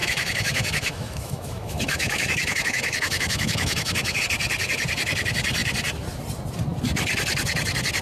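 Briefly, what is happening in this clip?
Hand-drill friction fire-lighting: a wooden spindle spun back and forth between the palms, its tip drilling into a piece of chaga fungus, making a steady rubbing sound.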